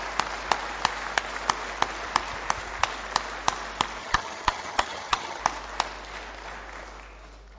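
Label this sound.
applause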